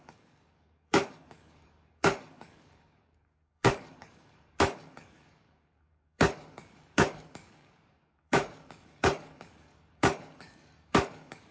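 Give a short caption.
Sons of Liberty Gun Works M4-76, a 5.56 mm AR-15 carbine, fired semi-automatically.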